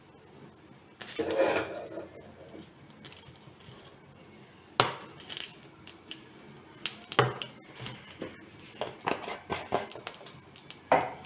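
Kitchen utensils clinking and knocking against a metal pan on a gas stove while coconut oil is poured in, with a short rushing noise about one and a half seconds in and sharp knocks scattered through the rest.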